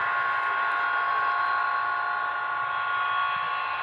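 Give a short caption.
Avro Vulcan B.2 jet bomber's Rolls-Royce Olympus turbojets running steadily on the ground: a high whine of several steady tones over a rushing noise.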